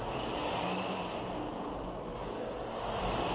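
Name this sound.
combat robot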